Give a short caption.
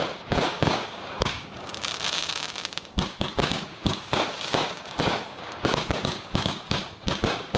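Aerial fireworks going off in rapid succession: shells launching and bursting with dozens of sharp bangs and crackle.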